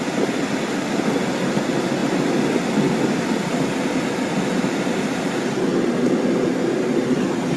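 Steady road and tyre noise with engine hum from a moving car, heard from inside its cabin.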